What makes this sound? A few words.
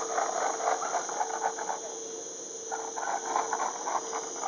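insects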